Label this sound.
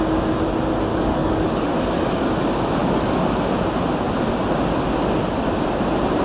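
hydraulic breaker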